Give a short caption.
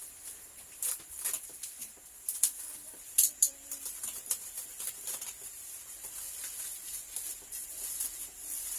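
Plastic parcel wrapping and bubble wrap being slit with a utility knife and pulled apart.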